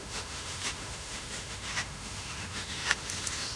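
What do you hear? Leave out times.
Thin bamboo stick digging into and scraping the flesh of a halved watermelon: a string of irregular short scrapes and clicks.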